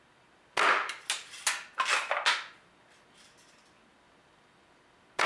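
Daisy Red Ryder lever-cocked spring-piston BB rifle shooting twice: a sharp crack of the shot about half a second in and another near the end. Between them comes a quick run of four or five metallic clacks.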